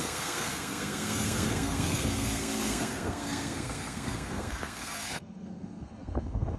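Alumacraft aluminium fishing boat running fast across choppy water: a steady outboard drone buried under wind and spray noise. About five seconds in it cuts off suddenly to a quieter scene of wind rumble and a few knocks.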